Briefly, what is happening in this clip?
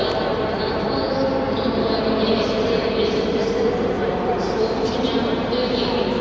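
Steady crowd babble: many overlapping voices at an even level, none standing out as a single speaker.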